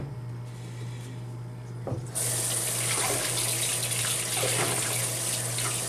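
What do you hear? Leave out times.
Kitchen faucet running in four spells, turned on and off, as coffee maker parts are rinsed under it, with a few sharp knocks of plastic parts against the sink in between. A steady low hum underlies it all.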